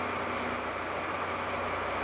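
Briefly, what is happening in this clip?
DD51 diesel-hydraulic locomotive pulling a passenger train slowly out along the platform, its diesel engines running with a steady drone and a low hum underneath.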